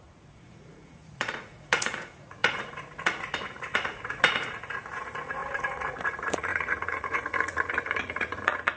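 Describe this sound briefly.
Glass marbles rolling down the carved serpentine wooden channels of a marble run.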